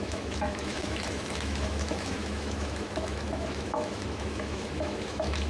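Finely chopped garlic sizzling and crackling in a little hot oil in a non-stick frying pan, with a spatula stirring it and giving a few sharper ticks now and then.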